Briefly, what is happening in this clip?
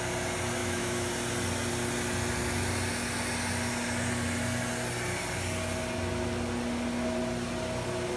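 Truck-mounted carpet-cleaning extraction unit running, a steady machine hum.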